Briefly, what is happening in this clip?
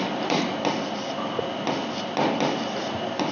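Stylus pen tapping and scraping on the glass of an interactive touch-screen board while handwriting words: a faint string of short, irregular strokes.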